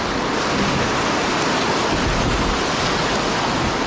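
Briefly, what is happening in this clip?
Whitewater rapids rushing and splashing around a kayak running the wave trains.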